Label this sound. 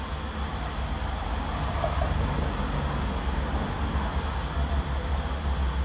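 cricket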